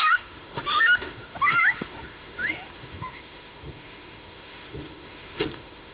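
An animal calling: four loud, harsh, rising calls about two-thirds of a second apart, then two fainter ones. A single sharp click comes near the end.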